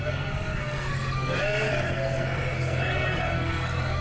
This is the sound of the lambing barn in which the ewes and their lambs are currently being kept. It is full of recently born lambs and ewes, and pregnant ewes who are about to have their lambs.